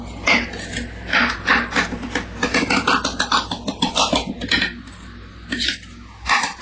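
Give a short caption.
Two metal spatulas chopping and scraping on a stainless-steel rolled-ice-cream pan, working crumbled wafer cookies into the frozen base: quick, irregular metallic taps and clicks.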